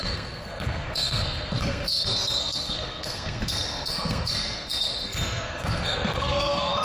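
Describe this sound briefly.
Live basketball play in a gym: a ball dribbled on the hardwood floor, short sneaker squeaks, and players' and spectators' voices echoing in the hall.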